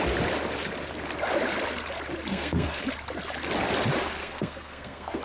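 Water splashing and churning as a capsized sea kayak's paddler sweeps a wooden Greenland paddle through the pool surface during a back deck roll attempt, with a few dull low thumps, the loudest about two and a half seconds in and another near the end.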